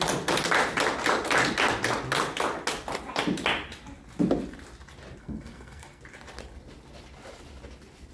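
A small audience clapping, dense for about four seconds and then dying away to a few scattered claps.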